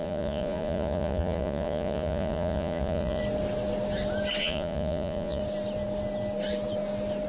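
Wild birds giving scattered short, high chirping calls over a steady electrical hum and background hiss from the camera's microphone. The loudest call comes about four seconds in, and there is a single low thump about a second in.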